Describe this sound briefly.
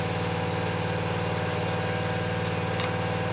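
Well drilling rig's engine running steadily.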